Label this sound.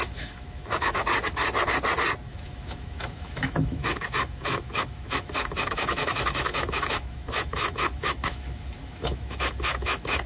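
pencil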